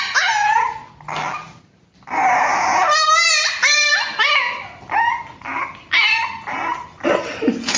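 French bulldog puppy whining and yapping in a run of short, high calls that bend up and down in pitch, with a longer wavering whine about three and a half seconds in.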